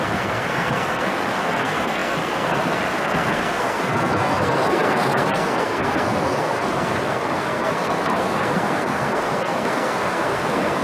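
Creek water rushing steadily over rocks in a riffle, swelling slightly for a couple of seconds near the middle.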